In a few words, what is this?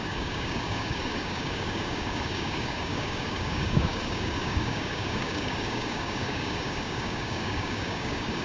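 stream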